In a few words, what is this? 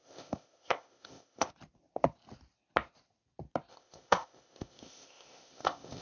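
pop-it toy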